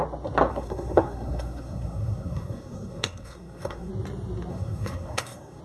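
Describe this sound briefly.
Irregular sharp metallic clicks and taps as a screwdriver and pliers work at the spring and cylinder of a washing-machine suspension rod.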